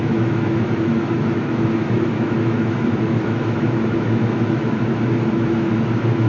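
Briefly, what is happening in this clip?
A steady, low mechanical drone with a constant hum that does not change.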